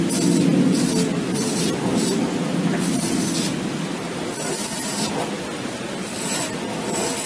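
Cichy Custom Knives 15/16 straight razor scraping through lathered stubble in a series of short, faint, irregular strokes.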